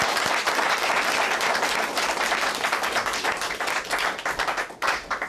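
Audience applauding, thinning out to a few last separate claps near the end.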